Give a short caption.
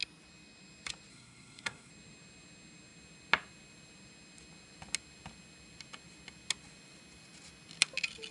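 Opened IBM hard drive clicking: irregular sharp clicks from the head actuator, singly and in short bursts.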